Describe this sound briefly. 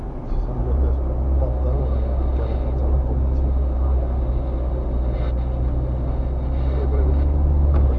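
Steady low engine and road rumble heard from inside a moving car's cabin, with a voice in the background.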